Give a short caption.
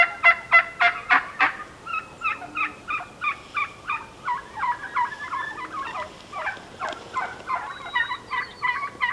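A flock of wild turkeys calling without a break.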